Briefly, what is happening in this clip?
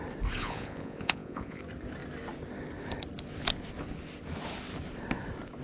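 Baitcasting reel being wound in with a fish on the line: scattered sharp clicks and scrapes.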